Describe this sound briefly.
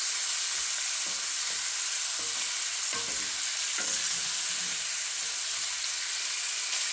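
Seasoned walleye fillets sizzling steadily in butter and avocado oil in a cast iron skillet, with a wooden spatula now and then knocking against the pan as the fillets are turned.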